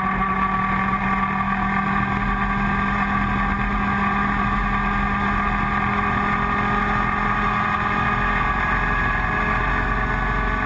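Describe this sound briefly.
Stock Leopard kart's IAME Leopard 125cc two-stroke engine running at a nearly steady pitch, with only slow, slight drifts up and down.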